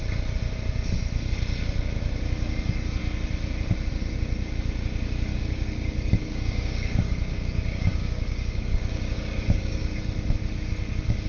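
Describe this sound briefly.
Steady low rumble of fire apparatus engines running, with scattered small clicks and knocks.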